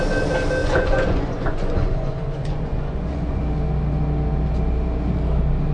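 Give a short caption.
MTR M-train door-closing warning.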